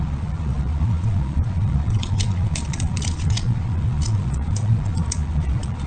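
Tinfoil and tape being handled and pressed down on a wooden mousetrap: scattered small crinkles and ticks, most of them in the middle stretch, over a steady low hum.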